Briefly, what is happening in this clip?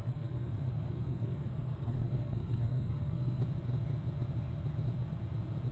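Steady low rumble of wind buffeting an outdoor microphone, its loudness slowly swelling and easing.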